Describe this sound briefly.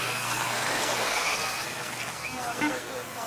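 Electric off-road RC buggies racing on an indoor dirt track, their motors whining up and down in pitch as they pass, over a background of voices.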